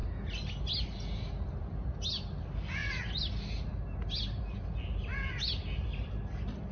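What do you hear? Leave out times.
Several wild birds calling.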